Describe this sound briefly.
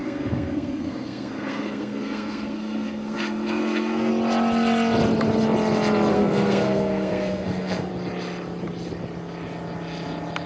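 Engine and propeller of a radio-controlled scale Sea Fury model in flight: a steady drone that grows louder as the plane passes.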